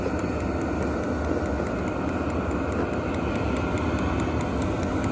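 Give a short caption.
Vevor diesel air heater running steadily while burning homemade biodiesel: the constant whirr of its blower and burner.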